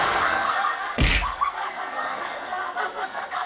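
Snickering laughter, cut by a single loud bang about a second in, after which the laughter carries on more quietly.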